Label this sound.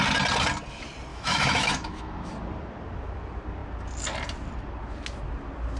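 drill press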